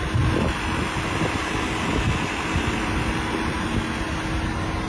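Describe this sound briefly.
Steady background hum like a running vehicle or machine, with wind on the microphone and a few light knocks.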